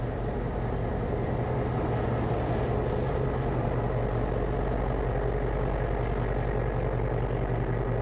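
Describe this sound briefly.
Diesel locomotive engine running steadily as the locomotive moves alongside the platform to couple onto its train.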